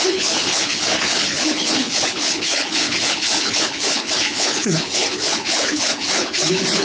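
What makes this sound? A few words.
chaff cutter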